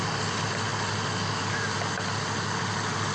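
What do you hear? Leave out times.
A steady, low mechanical hum with a few faint clicks.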